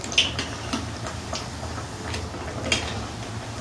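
Onion pakoras deep-frying in a kadai of hot oil with a steady sizzle, while a steel spatula clicks and scrapes against the pan, sharpest about half a second in and again near three seconds.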